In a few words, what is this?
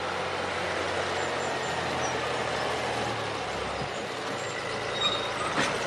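tractor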